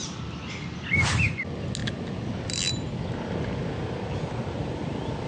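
Spinning rod and reel being handled and cast: a thump about half a second in, a few sharp clicks and a short hiss near the middle, then the reel handle cranked steadily to retrieve the line.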